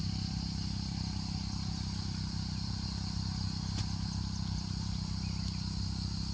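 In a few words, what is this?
engine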